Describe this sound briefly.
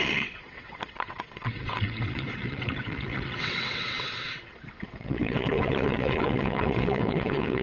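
Scuba diver breathing through a regulator: long bubbling exhalations alternating with short hissing inhalations, in a slow cycle of about three breaths with quieter pauses between them.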